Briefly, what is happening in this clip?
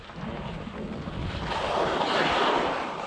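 Skis scraping and hissing over hard-packed snow on a downhill run, with wind rushing over the microphone.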